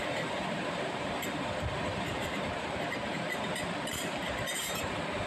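Steady rushing background noise, with a few light clicks and one sharper clink just under four seconds in as food is handled in a glass baking dish.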